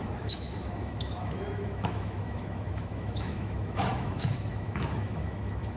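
Basketball bouncing on a hardwood gym floor several times and sneakers squeaking briefly on the court, with the sounds echoing in a large gym over a steady low hum.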